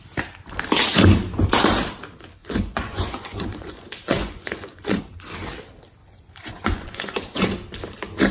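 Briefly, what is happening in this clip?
Hands squeezing, kneading and pressing a large mass of thick slime mixed with clay, makeup and glitter.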